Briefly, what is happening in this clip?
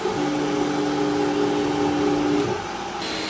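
Ender 3 S1 3D printer printing: its fans give a steady hum while the stepper motors whine at a few held pitches as the print head moves.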